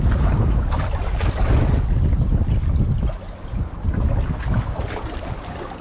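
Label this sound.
wind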